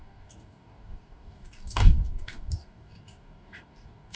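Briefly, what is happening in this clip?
An iPhone XS being handled and opened on a silicone repair mat: scattered sharp clicks and taps of the phone and a plastic opening pick.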